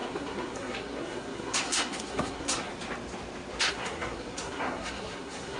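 Handling noise from a stereo power amplifier being turned over in the hands: a few faint, separate clicks and knocks from its case and controls over a low steady hum.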